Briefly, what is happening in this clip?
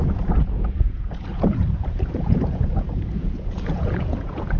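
Double-bladed kayak paddle dipping and splashing in the river with each stroke, over wind rumbling on the microphone.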